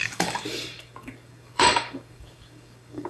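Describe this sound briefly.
Scattered clinks and knocks of aluminium beer cans and small tasting glasses being handled and set down on a stone countertop, with beer poured from a can into a glass.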